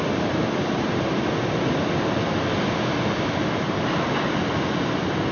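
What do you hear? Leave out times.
Distant surf of the Sea of Japan washing steadily on the shore.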